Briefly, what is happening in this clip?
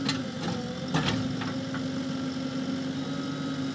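JCB backhoe loader's diesel engine running steadily while the backhoe arm digs, its note dipping and recovering again and again as the hydraulics take load. A few short knocks come through.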